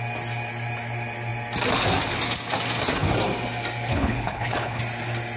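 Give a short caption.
Nordale end-load cartoner running in intermittent motion: a steady low motor hum with irregular sharp clacks and short bursts of noise as its mechanisms index and push cartons along.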